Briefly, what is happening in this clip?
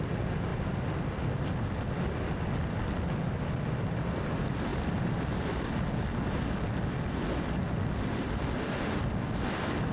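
Wind rushing over the cockpit-mounted camera of a Parkzone Icon A5 foam RC plane in flight, mixed with its electric motor and propeller running.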